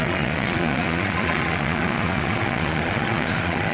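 An engine running steadily at an even pitch, over a constant rush of noise.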